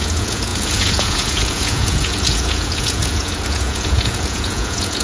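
Sliced onions sizzling and crackling in hot oil in a frying pan, a steady hiss with fine crackles. More onions are tipped in partway through.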